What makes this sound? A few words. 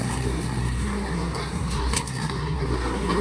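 tractor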